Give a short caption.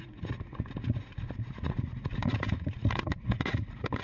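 Mountain bike clattering over a rough, dry dirt trail: a fast, irregular run of clicks and knocks from the bike jolting over the ground, over tyre and wind noise.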